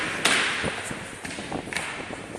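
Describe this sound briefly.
A drill team stamping their feet in unison on a hard gym floor.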